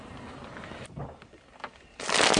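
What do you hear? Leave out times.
A car tyre rolling over and crushing one object after another.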